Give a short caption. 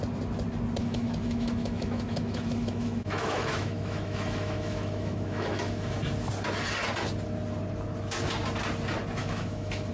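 Bakery kitchen work over a steady equipment hum.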